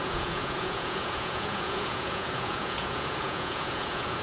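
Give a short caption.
Heavy rain falling steadily on a clay-tiled roof and pouring off the eaves onto the ground: an even, unbroken hiss.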